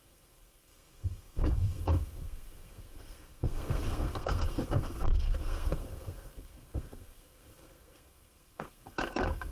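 Clicks, knocks and rustling of plastic console trim and wiring being handled inside a pickup's opened centre console. They come in two bursts, about one and three and a half seconds in, with a few sharp clicks near the end.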